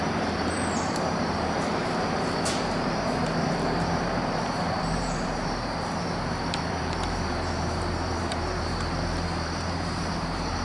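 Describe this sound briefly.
A steady, low droning engine rumble from distant traffic, over insects chirring steadily in a high, even pulse.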